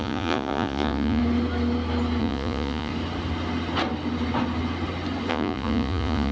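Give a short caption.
Diesel engines of a Kobelco excavator and a dump truck running steadily, the excavator's note swelling and easing as it digs and swings. A few sharp knocks of soil and rock landing in the steel truck bed.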